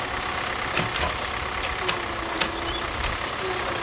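Tractor backhoe's diesel engine running steadily, with a few sharp clinks and a faint whine that sags slightly in pitch twice.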